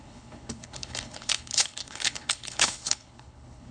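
A hand working through a small stack of Pokémon trading cards: a quick run of about ten crisp paper-and-foil rustles and flicks, starting about a second in and stopping a little after three seconds.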